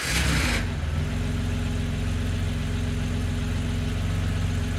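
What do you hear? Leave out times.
Cold start of a freshly rebuilt 1974 Porsche 911's air-cooled flat-six.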